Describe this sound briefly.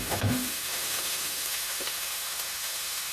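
Diced onion and carrot frying in a pan with a steady sizzle.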